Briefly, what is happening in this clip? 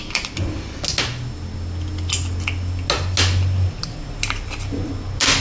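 AAA lithium batteries being pulled out of a plastic battery holder: a series of irregular light clicks and taps as the cells come free of their slots and contacts.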